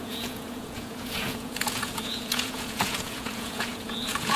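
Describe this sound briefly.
A steady, buzzing insect hum, with scattered sharp clicks and knocks of sticks and branches being handled and stepped on in the forest litter, and a few short high chirps.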